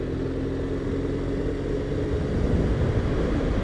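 BMW R1200RT's boxer twin engine running at a steady road speed, mixed with wind and road rumble on the microphone. The steady engine note fades into the rumble a little over two seconds in.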